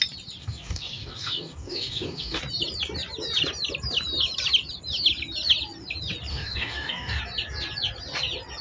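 Birds chirping: a dense, continuous run of quick, high chirps, each falling in pitch, several a second.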